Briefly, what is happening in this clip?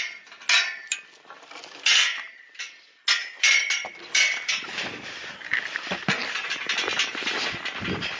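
Irregular rustling, scraping and knocking of a winter jacket's fabric and zipper against the camera microphone as the camera is carried on foot.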